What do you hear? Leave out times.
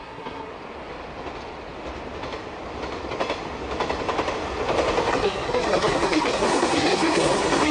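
A JR West 381 series Yakumo electric limited express train approaching and passing.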